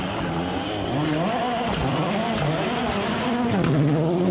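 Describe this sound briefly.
Rally cars driving a special stage one after another. Their engines rev high and drop in steps through gear changes, with stretches of loud rushing noise as the cars pass.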